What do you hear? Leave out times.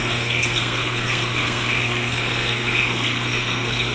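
Aquarium water running and trickling steadily, as from a filter return.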